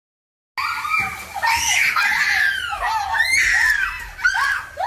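Young girls shrieking and squealing with laughter inside a lift car, their high voices sliding up and down in pitch. It starts suddenly after under a second of dead silence.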